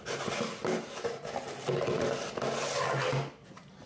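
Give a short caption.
Plastic food container and its snap-on lid handled and pressed shut by hand on a countertop.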